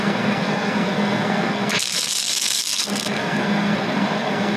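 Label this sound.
MIG welder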